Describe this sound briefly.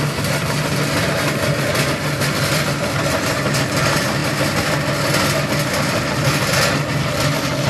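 Electric meat grinder running steadily, a constant motor hum with the auger turning and pushing the last potato-chip crumbs through the cutting plate.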